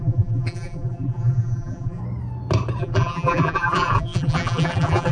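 Dishes and kitchen utensils clinking and clattering on a counter in a dense burst that starts about two and a half seconds in, over a low steady hum.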